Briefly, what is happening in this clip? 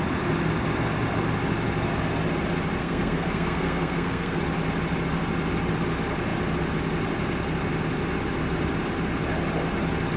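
2021 Porsche Cayenne's turbocharged V6 running at a steady, raised cold-start idle.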